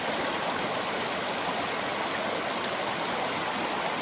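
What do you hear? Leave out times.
Shallow river flowing over a rocky bed, its small riffles giving a steady rushing and burbling of water.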